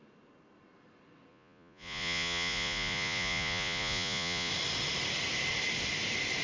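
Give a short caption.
Fighter jet engines running at taxi power.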